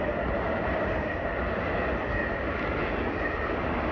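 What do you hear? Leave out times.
Long Island Rail Road electric multiple-unit train rushing past at speed, its wheels rumbling on the rails under a steady high whine.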